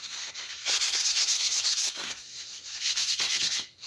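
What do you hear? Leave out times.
A paper towel rubbing over an iron lock plate clamped in a vise, wiping off forge scale loosened by a vinegar soak. Short bursts of quick scrubbing strokes come first.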